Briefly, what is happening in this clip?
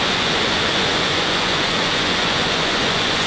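Steady, even background hiss with a faint high steady tone running through it, and no distinct events.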